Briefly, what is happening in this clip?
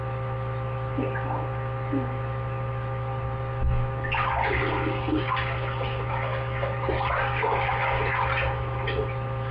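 Tap water running and splashing into a bathroom sink in uneven bursts, the loudest just before it stops, over a steady electrical hum that carries on alone afterwards.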